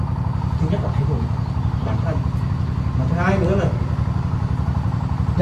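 A steady low mechanical hum, like an engine running, with two brief faint voice sounds near the middle.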